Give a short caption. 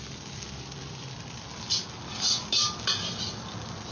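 Metal spatula scraping and clacking against a wok in several short flurries as shredded smoked skipjack tuna is stir-fried, with a light sizzle and a low steady hum underneath.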